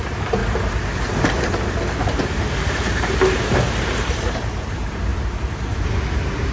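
Heavy earthmoving machinery at work: a steady low diesel rumble with metallic clanks and rattles, most of them between about one and four and a half seconds in.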